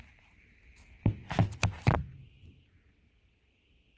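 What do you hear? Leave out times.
Hard objects knocked against a kitchen counter.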